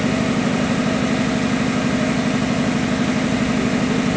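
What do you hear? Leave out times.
3 MW condensing steam turbine running steadily with no load on a test bed.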